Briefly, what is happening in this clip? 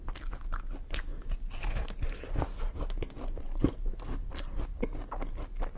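Close-miked biting and chewing of a crunchy, pineapple-shaped treat: a dense, irregular run of crisp crunches all the way through.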